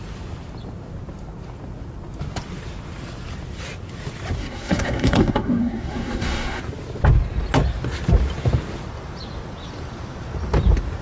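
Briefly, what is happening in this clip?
Sharp clicks and knocks inside a parked car as the passenger door is opened and someone gets out.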